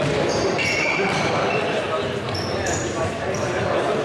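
Indoor futsal play on a wooden court: shoe soles squeak sharply on the floor several times, the ball knocks on the boards, and players' shouts echo around a large hall.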